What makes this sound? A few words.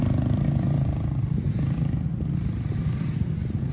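dirt bike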